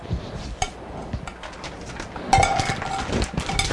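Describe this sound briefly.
A metal spoon scraping and clinking against a casserole dish, scooping a sausage and onion mixture out into a mixing bowl.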